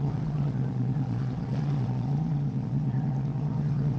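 Motorboat engine running steadily, a low even hum.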